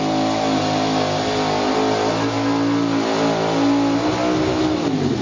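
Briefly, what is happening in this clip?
Modified gas pickup truck engine running loud at a truck pull.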